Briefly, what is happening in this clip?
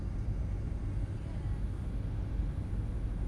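Steady low rumble of a jet airliner's engines and rushing air heard inside the passenger cabin while the plane descends on approach to land.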